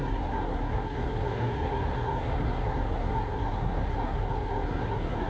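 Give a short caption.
Cessna 172 Skyhawk's piston engine and propeller running steadily, throttled back for landing, heard from inside the cabin.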